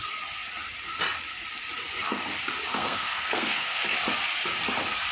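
Chicken and vegetables sizzling in a kadhai on a gas burner, the sizzle growing louder. A metal spatula knocks sharply against the pan once, then scrapes through the mix in quick, repeated stirring strokes.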